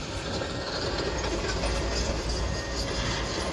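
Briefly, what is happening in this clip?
Distant jet roar of an Airbus A320-232's IAE V2500 turbofans as the airliner climbs out after takeoff: a steady rushing noise with a low rumble that swells and fades.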